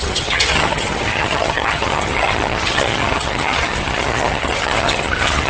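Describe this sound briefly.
Steady rain falling on wet pavement and surrounding surfaces, with many distinct drop hits ticking through the hiss.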